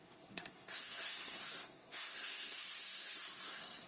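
Cordless electric screwdriver running in two spells, backing out a screw. It gives a steady high-pitched whine for about a second from about a second in, then, after a brief pause, for nearly two seconds more.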